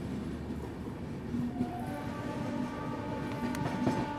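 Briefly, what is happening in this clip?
Moving train heard from an open coach doorway, its wheels clattering over the rail joints. Two long train-horn blasts sound over it.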